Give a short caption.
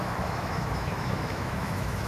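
Open-air ambience with a steady low rumble.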